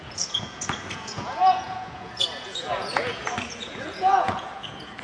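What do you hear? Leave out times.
A basketball bouncing on a hardwood gym court, with players' voices calling out across the court.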